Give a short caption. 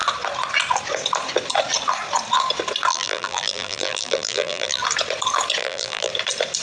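Fingers squeezing and mashing soaked clay-pot pieces in a bowl of muddy water close to a clip-on mic: a constant stream of wet squelches and small crackles.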